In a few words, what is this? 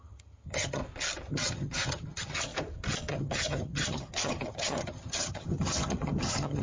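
ratchet wrench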